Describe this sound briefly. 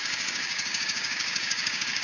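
1976 Harley-Davidson Shovelhead 1200 air-cooled V-twin idling on choke, a fast, steady pulsing beat.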